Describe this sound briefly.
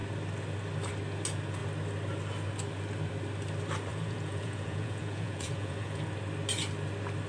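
A slotted metal ladle stirring chicken pieces and gravy in a large aluminium pot, clinking and scraping against the pot wall now and then, over a steady low hum.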